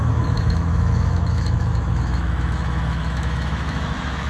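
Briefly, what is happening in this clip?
Freightliner Cascadia semi tractor's diesel engine running steadily as the truck drives off and circles back.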